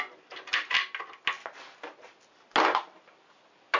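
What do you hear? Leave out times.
A screwdriver working the screws out of a motorcycle's chrome rear-fender trim: a long, irregular run of small metallic clicks and clinks, with a few louder knocks.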